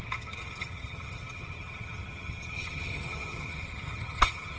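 ATV engine idling with a low, steady, pulsing rumble. A single sharp click comes near the end.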